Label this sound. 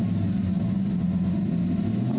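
truck exhaust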